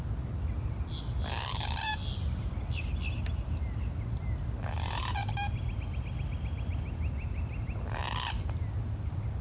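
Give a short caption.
Wild birds calling.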